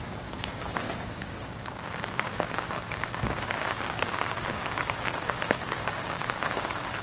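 Steady rain falling, with individual drops striking close by, more of them from about two seconds in, as drops hit the fabric of a pop-up canopy overhead.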